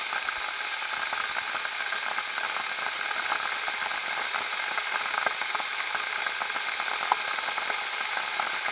Sound effects > Objects / House appliances
the sound of boiling water in an electric kettle. Recorded on the zoom H1n recorder